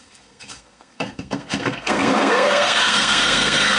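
A bench grinder switched on about two seconds in. Its motor whine rises as the stone wheel spins up to speed, then it runs steadily. A few light clicks of handling come before it.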